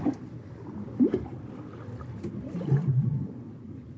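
Water slopping and bubbling in the bilges of a gaff-rigged sailing ketch, in irregular low gurgles. The louder sloshes come right at the start, about a second in and about three seconds in, over a faint steady wash of the sea.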